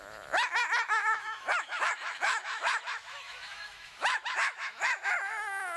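A boy imitating a dog into a microphone: quick runs of high yelps and barks, a short lull about three seconds in, then more yelps ending in a longer wavering whine.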